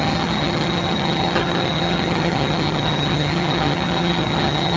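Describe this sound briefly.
Tablet and capsule inspection machine running with its dust extraction unit: a steady machine whir with a constant thin whine over it.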